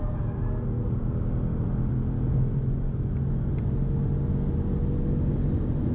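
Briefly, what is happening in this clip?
2018 Kia Stinger GT's twin-turbo V6 under hard acceleration on track, its note climbing with engine speed.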